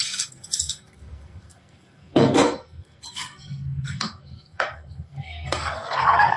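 Soaked rice tipped into boiling stock in a pressure cooker pot, then a ladle knocking against the pot four times as the rice is stirred in, the first knock the loudest. Near the end the stirring and bubbling give a short rough rush.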